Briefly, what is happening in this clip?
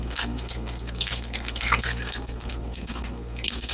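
Foil wrapper of a Pokémon trading card booster pack crinkling in the hands and being torn open: scattered sharp crackles.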